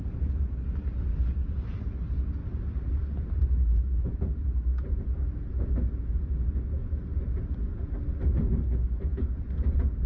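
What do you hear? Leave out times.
Lastochka ES2G electric train running at speed, heard from inside the carriage: a steady low rumble of wheels on the track.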